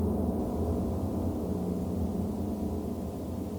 Sound effects > Other mechanisms, engines, machines
sfx2 = Frequency Rising with Heavy Reverb
I built a Wien Bridge oscillator one day out of idleness and a craving for solder smoke. Then, I recorded it. Some of the transitional moments I found dramatic. I also felt reverb-dramatic, so I added a lot.
bizarre, enormous, echo